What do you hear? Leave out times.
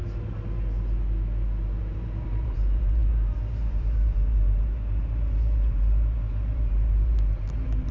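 Cabin noise of an ES2G Lastochka electric train running slowly into a station: a steady low rumble and hum with faint steady tones above it.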